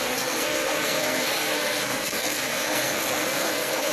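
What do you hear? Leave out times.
Many honeybees buzzing together, a steady, dense drone of wings that holds without a break.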